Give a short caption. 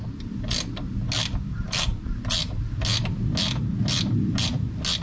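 Socket ratchet backing out a 7/16 nut: a few scattered clicks.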